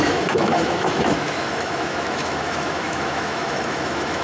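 Three short knocks in the first second and a half, then a steady faint hiss.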